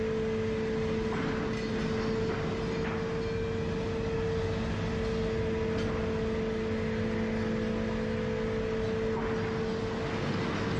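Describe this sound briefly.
Fishing trawler's deck machinery running with a loud, steady hum and dense low drone.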